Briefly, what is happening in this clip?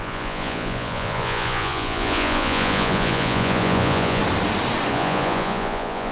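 Twin-engine jet airliner on final approach passing low overhead.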